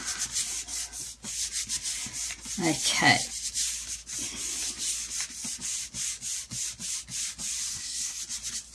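Hands rubbing briskly over the back of a sheet of card laid on a gel printing plate, a quick run of dry swishing strokes, burnishing the card to lift the print. The rubbing stops near the end.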